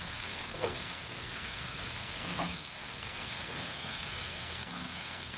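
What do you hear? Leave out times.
Chicken thighs in port-wine marinade sizzling on a hot gas grill, a steady hiss, with a few sharp clicks of metal tongs against the grate as the pieces are turned.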